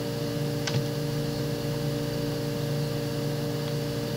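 Steady low electrical hum of several tones over faint hiss, with one soft click about a second in.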